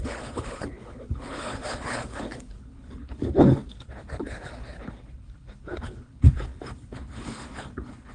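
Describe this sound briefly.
Paper notebook handled by hand: pages turned and rubbed flat, with scattered light clicks and rustles.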